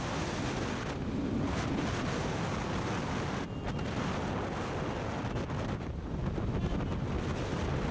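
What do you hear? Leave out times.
Heavy, steady wind buffeting on the camera microphone of a motorcycle riding at speed, with the bike's engine and road noise underneath.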